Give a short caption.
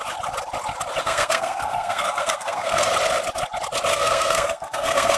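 Bridgeport milling head driving a face-milling cutter through a long steel shim on a roughing pass about 80 thousandths deep: a steady pitched cutting whine over a scraping hiss of chips, with a few brief dips.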